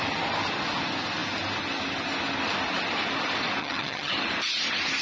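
Electric-motor-driven rotary slitting shear running as a painted steel sheet is fed through its disc cutters, a steady machine hum. Near the end there is a louder scraping rasp of the sheet metal strip.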